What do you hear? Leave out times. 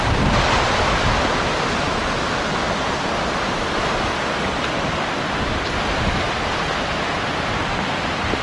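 Large waterfall rushing steadily, an even wash of falling water.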